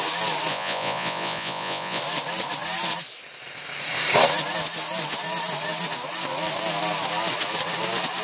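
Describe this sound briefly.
Petrol two-stroke string trimmer (weed eater) running at high revs as it cuts down long grass, its line whirring through the growth.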